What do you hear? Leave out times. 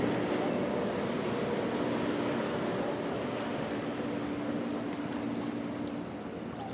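Motorboat engines running at speed through rough water, with wind on the microphone.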